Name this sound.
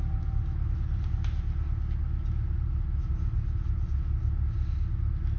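machine hum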